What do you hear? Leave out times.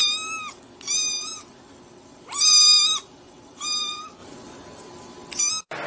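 Kitten meowing.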